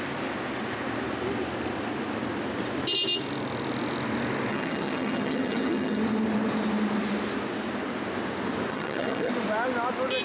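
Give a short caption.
Steady road traffic on a busy multi-lane road.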